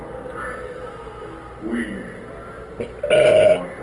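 A man burps once, loudly, a little over three seconds in, after drinking from carbonated drinks. A shorter, softer vocal sound comes about two seconds in.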